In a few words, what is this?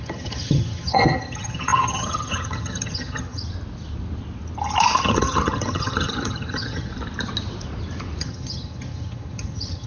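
glassware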